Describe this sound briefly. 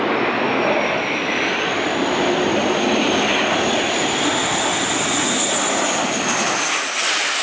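F/A-18 Hornet fighter jet on landing approach with gear down, its twin F404 turbofans loud and steady.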